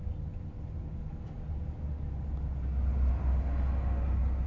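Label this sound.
rumble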